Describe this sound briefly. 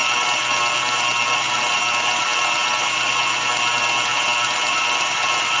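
Stand mixer running steadily, its motor whirring at a constant pitch as the wire whisk beats egg whites and sugar into meringue, past soft peak and heading for stiff peak.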